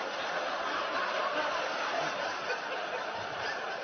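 Large studio audience laughing continuously.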